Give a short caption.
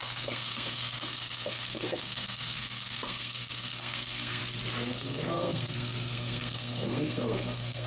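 Garlic and onion sizzling in hot oil in a nonstick wok, with a wooden spatula scraping and stirring now and then.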